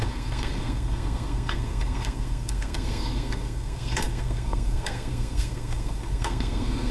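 Scattered small clicks and taps as a small screwdriver and the metal drive enclosure are handled during reassembly, irregularly spaced, over a low steady hum.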